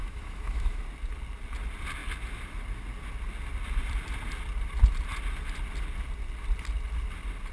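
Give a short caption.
Wind buffeting the microphone of a bicycle-mounted action camera, over a steady low rumble and frequent sharp jolts from riding a bike on a gravel road.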